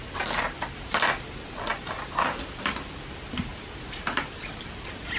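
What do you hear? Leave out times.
Soft scuffs and taps of a cat's paws on a hardwood floor as it moves after a toy cockroach.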